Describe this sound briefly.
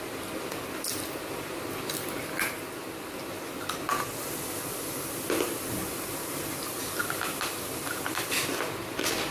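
Small fired-clay pots being broken by hand and crunched: a string of sharp, irregular snaps and cracks as pieces of baked clay break off, over a steady background hiss.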